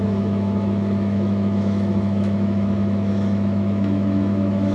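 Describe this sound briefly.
Steady low electric hum, even throughout, like a small motor or mains hum.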